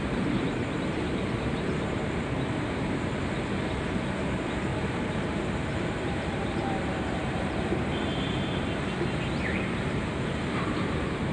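Steady outdoor background noise, mostly a low rumble, with a single faint bird chirp about nine seconds in.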